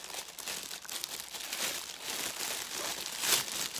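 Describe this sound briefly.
Shiny metallic gift wrap crinkling in uneven bursts with short pauses as a present is unwrapped by hand.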